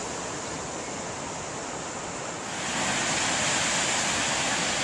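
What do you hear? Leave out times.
Ocean surf.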